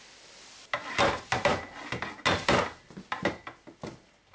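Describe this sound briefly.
Plates and cutlery clinking and clattering as they are handled on a table: scattered sharp clinks.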